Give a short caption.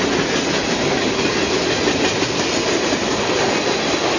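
CN freight train of gondolas and tank cars rolling past, a steady, continuous noise of steel wheels on rail.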